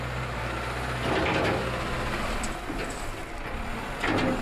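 Farm tractor engine running steadily under load as its front loader tips gravel into a steel tipper-truck tray. Two short rushes of gravel pouring and rattling come about one and a half seconds in and again near the end.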